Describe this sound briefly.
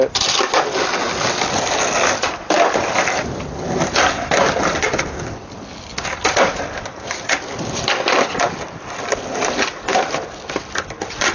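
Skateboard on concrete.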